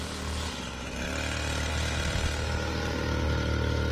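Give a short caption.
String trimmer running steadily as its spinning line cuts grass along a concrete path edge.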